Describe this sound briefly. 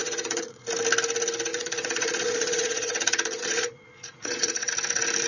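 Wood lathe spinning an ash bowl blank at about 545 rpm while a 5/8-inch bowl gouge rough-turns it round: a steady motor tone under the hissing scrape of the cut.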